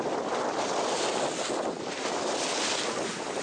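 Choppy water sloshing and splashing against a concrete seawall and a swamped boat, swelling twice, with wind buffeting the microphone.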